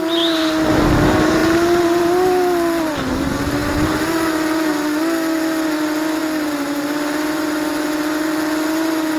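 Brushless motors and propellers of a ZMR250 racing quadcopter whining, recorded from a keychain camera mounted on the frame; the pitch rises and dips with the throttle. Wind buffets the microphone between about one and four seconds in.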